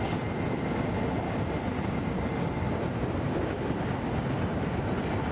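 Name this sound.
subway train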